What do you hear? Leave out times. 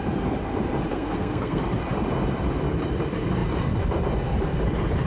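Double-deck Intercity train running past, a steady low rumble of wheels on the track.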